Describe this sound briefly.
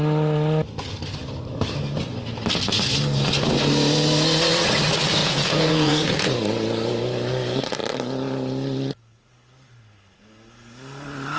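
Rally cars at full throttle on a gravel stage passing close by, engines revving up and down through gear changes, with gravel spraying from the tyres.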